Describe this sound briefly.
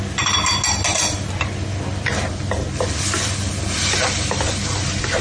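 Wooden spatula stirring and scraping chicken pieces and spices around a metal wok, with a light sizzle.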